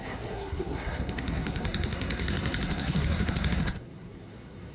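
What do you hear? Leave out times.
Road traffic going by, vehicles passing in loud swells with a low rumble, and people's voices now and then.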